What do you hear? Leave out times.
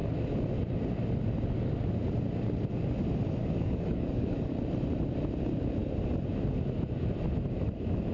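KTM 690 SMC R's single-cylinder four-stroke engine running steadily at cruising speed, heard from on board the moving bike with wind rush on the microphone.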